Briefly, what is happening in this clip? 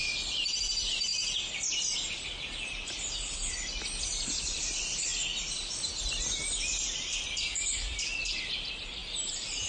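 Songbirds chirping and singing, several overlapping.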